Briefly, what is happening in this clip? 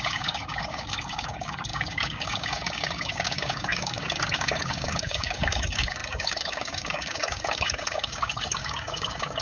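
Old engine coolant trickling and dripping from a car radiator's plastic drain valve into a drain pan, a steady patter of small splashes as the radiator drains down to a drip.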